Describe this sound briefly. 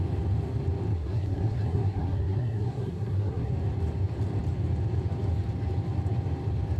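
Airbus A319 cabin noise heard from a window seat over the wing: a steady low drone of the jet engines and rushing airflow, with a constant hum running through it.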